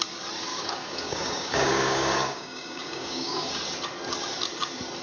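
Plastic EL wire scraping and rubbing as it is pushed through a slot in a 3D-printed PLA model, with small clicks. About two seconds in there is a brief buzz lasting under a second.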